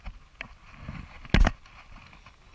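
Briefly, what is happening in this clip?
Handling noise in a fishing boat: rustling and light knocks.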